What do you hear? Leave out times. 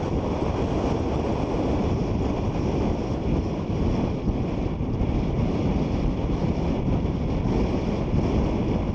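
Car driven at speed on a track: a steady, loud rush of wind and road noise.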